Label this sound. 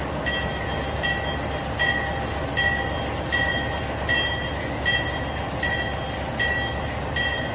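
diesel locomotive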